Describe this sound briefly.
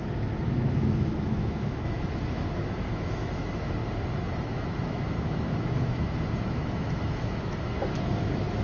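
Steady road and engine noise inside a moving Chevrolet's cabin, a low rumble.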